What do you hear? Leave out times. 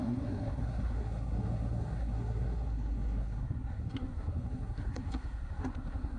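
Quad (ATV) engine running while plowing snow.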